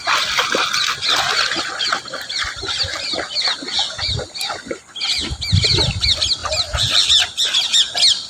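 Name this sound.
animal calls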